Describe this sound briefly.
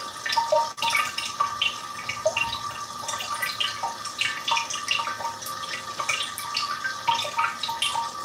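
Tabletop ceramic cascading fountain: water trickling from pot to pot and dripping into the bottom basin in a steady, irregular patter of small drips, with a faint steady tone underneath.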